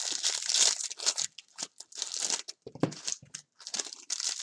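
Foil wrappers of trading-card packs crinkling and being torn open by hand in an irregular run of crackles, with the cards inside being handled.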